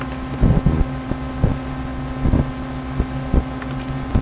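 A steady low electrical hum from the recording setup, with irregular soft low thumps. There are faint double clicks of a computer mouse just after the start and again near the end.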